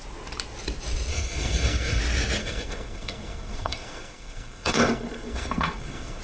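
Utility knife blade scoring the paper face of wallboard along a T-square: a faint scraping stroke lasting a couple of seconds. About four and a half seconds in there is a single sharp knock.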